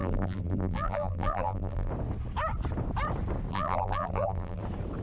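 A dog giving short, high yips in quick clusters, about a dozen in all, wound up by the wind. A steady rumble of wind on the microphone runs underneath.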